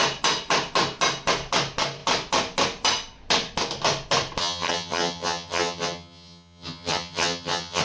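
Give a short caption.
A hand-held electric heat gun runs with a steady blowing hum and one steady low tone.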